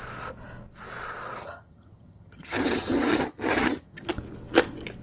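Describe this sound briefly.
Close-miked eating of Chapagetti black-bean noodles with green onion kimchi.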